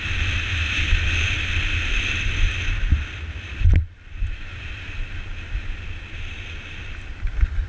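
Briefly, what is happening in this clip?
Wind buffeting a helmet-mounted camera's microphone while riding a mountain bike, with tyre rumble.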